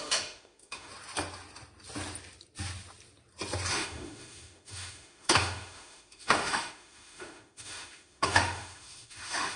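Perforated steel spatula stirring and tossing dry-roasted poha (flattened rice) in a metal kadhai, scraping and knocking against the pan in repeated strokes about once a second, as the chivda is roasted until crisp.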